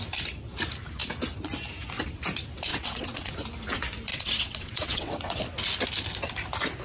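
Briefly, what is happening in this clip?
Snail shells clicking and clattering against steel plates and each other as several people pick up and eat cooked snails by hand: a dense, irregular run of small clicks and taps.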